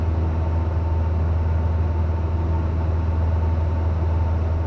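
Cessna 172N's piston engine droning steadily, heard inside the cabin: a constant low hum with a faint steady high tone above it.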